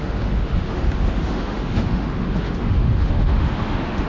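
Wind blowing across the camera's microphone: a steady low rumbling noise that swells slightly now and then.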